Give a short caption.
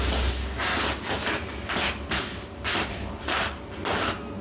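Irregular rubbing, shuffling and soft bumps from a barefoot person stepping and shifting weight on a rubber floor mat and an inflatable balance disc.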